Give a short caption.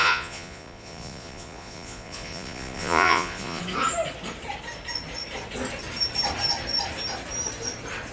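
A caged dog barking in three short calls.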